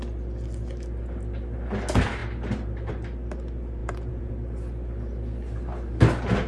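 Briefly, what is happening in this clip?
Light clicks and taps on a hard plastic tub lid as dubia roaches are dropped onto it.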